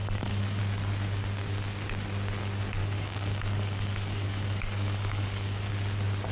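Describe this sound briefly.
Steady low hum with crackle and scattered sharp clicks.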